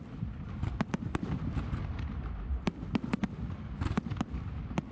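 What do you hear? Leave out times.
Fireworks display: aerial shells and ground effects bursting and crackling in quick succession, many sharp bangs over a continuous low rumble.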